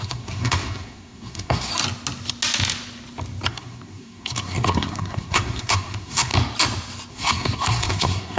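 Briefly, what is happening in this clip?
Irregular small clicks and taps of the plastic toothed drive cable and metal mast of a BMW E30 power antenna being fed by hand into the antenna housing.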